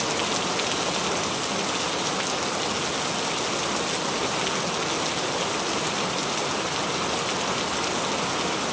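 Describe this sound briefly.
Steady rain falling, an even, unchanging wash of many drops.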